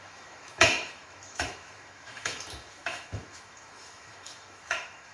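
Eating by hand from a steel plate of rice and goat-trotter pickle: about seven short, sharp clicks and taps over four seconds, the loudest about a second in.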